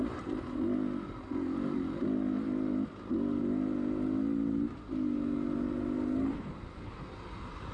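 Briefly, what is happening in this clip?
Enduro dirt bike engine on rocky singletrack.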